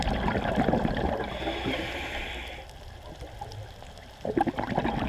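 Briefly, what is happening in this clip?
A scuba diver breathing through a regulator underwater.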